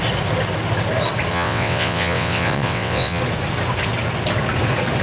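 Two short, high chirps, each rising quickly in pitch, about two seconds apart, over a steady low hum and a few faint clicks.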